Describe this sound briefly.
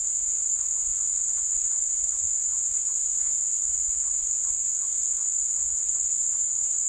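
Insects droning in the riverside forest.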